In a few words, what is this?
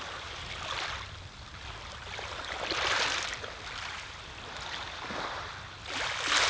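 sea waves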